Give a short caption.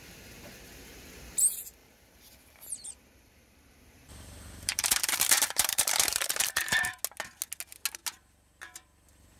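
A car tyre slowly rolling over and crushing toys on asphalt: scattered sharp cracks and crackles over the low rumble of the car.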